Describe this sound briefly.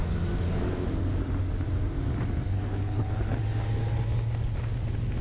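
Motorcycle engine running under way, heard from on the bike, its pitch rising and falling with the throttle through the bends, with wind noise on the microphone.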